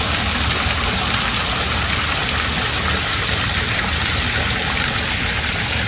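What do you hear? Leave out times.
Steady outdoor background hiss with no distinct events, even like running water.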